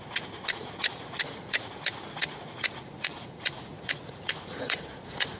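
Flint rock striking the spine of a high-carbon-steel Mora knife to throw sparks onto char cloth. About fifteen sharp, evenly spaced strikes come at roughly three a second and stop about five seconds in.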